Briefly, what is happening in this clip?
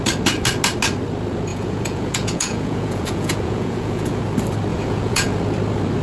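Hand hammer striking metal on metal as it drives a tool against the bearing on a large electric motor's rotor shaft to knock the bearing off.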